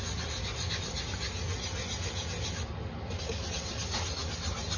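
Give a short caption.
A dye-soaked cloth pad rubbed over the wooden top of an acoustic guitar, a soft continuous scrubbing that works dye in for a sunburst finish, with a few light knocks. A steady low hum runs underneath.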